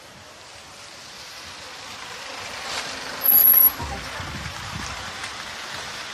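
Panel van driving past close by: its tyre and engine noise grows steadily as it approaches, peaks in a brief loud burst as it passes about three and a half seconds in, then fades as it drives away.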